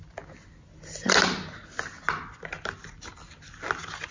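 A small paperboard cosmetics box being handled in the hands: a few short taps and rustles of cardboard, the loudest about half a second in, together with a woman's spoken 'so'.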